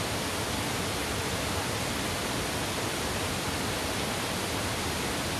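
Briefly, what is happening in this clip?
Waterfall: a steady, dense rush of falling water with no let-up.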